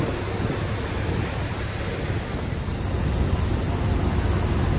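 Steady rushing cabin noise of an Airbus A330 airliner in flight, from its jet engines and the airflow, growing slightly louder about halfway through.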